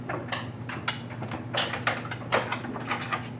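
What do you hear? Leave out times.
LG Mega Capacity clothes dryer running with a steady hum as its drum tumbles a load of stuffed animals, which knock and clatter irregularly against the drum and glass door.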